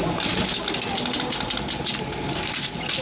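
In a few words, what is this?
pneumatic robot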